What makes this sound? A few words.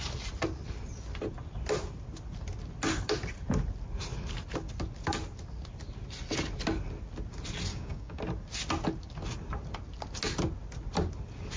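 hand tools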